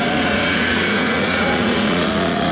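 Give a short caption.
Vintage 50 cc two-stroke mopeds riding past, their engines running with pitch that rises and falls as they speed up and pass. More than one engine is heard at once at different pitches.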